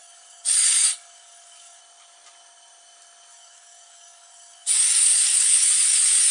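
Compressed air hissing into a model diagonal paddle steamer engine as the air supply is opened: a short burst about half a second in, then a loud, steady hiss from about four and a half seconds in.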